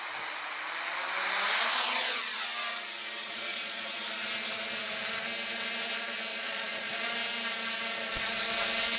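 A small quadcopter's electric motors and propellers whine, rising in pitch as they spin up for lift-off about one and a half seconds in, then holding a steady hover pitch. About a second before the end the sound suddenly gets louder, with a low rumble added.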